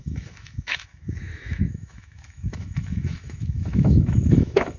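Footsteps on a dirt roadside, with irregular low rumbling on the phone's microphone and a few light clicks; the rumbling is loudest near the end.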